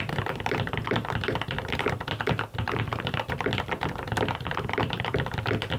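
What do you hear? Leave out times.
Mechanical keyboard being typed on continuously and quickly: a dense stream of keystrokes with a low, muted tone and little high click.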